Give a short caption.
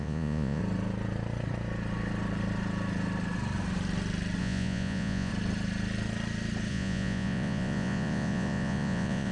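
Inboard or outboard motor of a small wooden riverboat running steadily underway: an even, low drone that holds one pitch.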